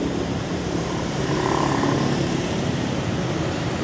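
Vehicle engine running with steady road and traffic noise while travelling along a city street, a little louder about two seconds in.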